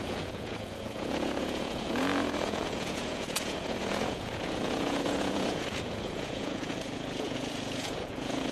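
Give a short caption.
KTM 525 EXC four-stroke single-cylinder dirt-bike engine heard from on board, its revs rising and falling again and again as it is ridden along a rough trail. A few sharp clicks sound over it.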